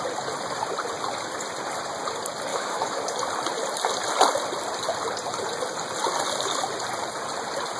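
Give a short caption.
Shallow rocky creek flowing and trickling steadily, with a few short splashes as hands dip and scoop in the water.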